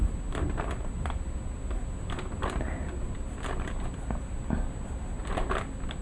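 Pencil lead scratching lightly on paper in short, scattered strokes as faint lines are gone over again, over a steady low hum.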